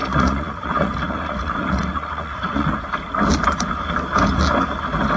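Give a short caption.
Water rushing along and slapping against the hull of a Topper Sport 14 sailing dinghy under way, over a low wind rumble on the microphone. Sharp knocks from waves striking the hull come now and then.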